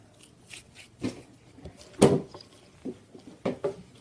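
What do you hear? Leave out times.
Hands working slime close to the microphone: irregular small clicks and squelches.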